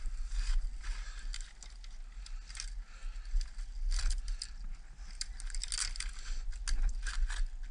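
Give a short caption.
Irregular crunching and rustling of dry leaf litter, twigs and brush as someone moves through scrub around a tree, with a gloved hand handling the trunks. A steady low rumble of wind or handling on the microphone runs underneath.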